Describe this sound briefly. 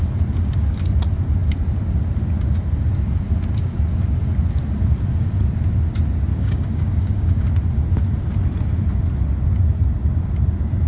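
Steady low rumble of engine and airflow noise inside the cabin of an Airbus A380 on approach, with a few faint ticks.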